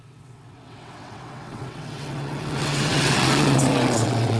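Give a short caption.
Renault 5 rally car approaching at full throttle, its engine growing louder and passing close by at high revs with several sharp cracks. The engine note drops in pitch as it goes past.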